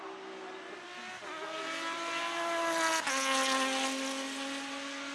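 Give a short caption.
Off-road race buggy's engine at full throttle as it accelerates past, its note climbing and growing loud.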